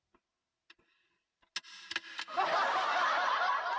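A few sharp clicks of a hand handling the phone, then loud laughter breaks out about two and a half seconds in.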